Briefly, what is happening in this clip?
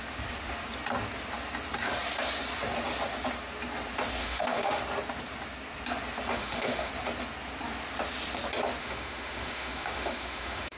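Sweet potato glass noodles being tossed and stirred in a wok over a low, steady sizzle, with irregular sharp clacks of chopsticks and spoon against the pan.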